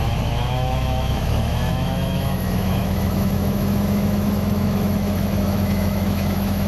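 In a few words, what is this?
bulldozer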